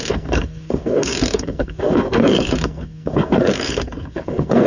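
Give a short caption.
Hand socket ratchet turning a tight speaker mounting screw.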